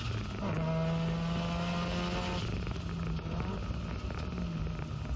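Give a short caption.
Mazda FD3S RX-7 race car's twin-rotor rotary engine heard from inside the cabin under hard acceleration, the revs climbing in long sweeps and dropping sharply at each upshift.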